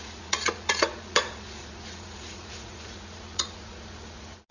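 A steel spoon stirring sautéing onions and masala in a metal pot, knocking and scraping against the pot several times in the first second and a half and once more later, over a faint steady sizzle. The sound cuts out briefly near the end.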